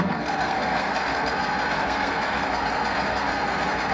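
Ferguson TEA20's four-cylinder petrol engine cranking over steadily on its starter motor, with brake cleaner sprayed into the air intake as a starting aid, trying to catch.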